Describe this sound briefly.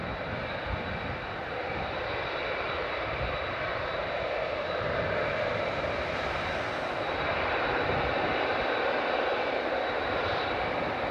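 The Engine Alliance GP7270 turbofans of an Airbus A380-861 running at high power for takeoff.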